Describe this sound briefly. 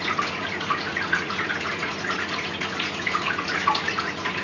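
Tiered tabletop fountain running: water trickling and splashing in many small streams from tier to tier into the basin, with a faint steady hum underneath.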